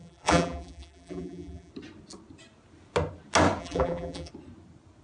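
Bench chisel struck from above, knocking waste wood out of a rebate along a solid cherry benchtop: a few sharp strikes, the two loudest about three seconds apart, with lighter taps between.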